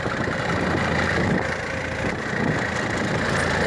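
A fishing launch's engine running steadily, a constant low drone.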